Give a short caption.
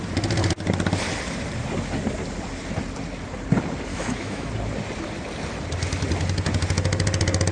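A long-tail boat engine runs loudly and steadily.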